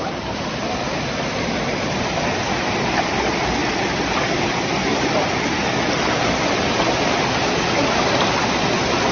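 River water running steadily, a constant even rush that swells slightly over the seconds.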